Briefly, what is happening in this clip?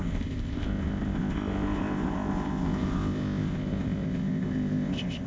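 ATV engine revving under way, its pitch rising and falling repeatedly with the throttle.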